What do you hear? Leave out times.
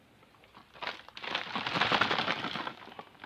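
Plastic candy bag crinkling as it is handled and tipped, with individually wrapped sweets rattling and spilling out. The sound comes in several crackly bursts with short pauses between.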